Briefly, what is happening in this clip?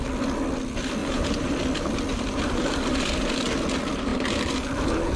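Mountain bike riding fast along a dirt singletrack: a steady rush of wind over the camera microphone, with tyre noise and frequent short rattles and knocks from the bike over bumps.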